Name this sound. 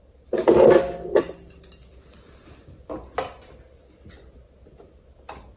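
dental instruments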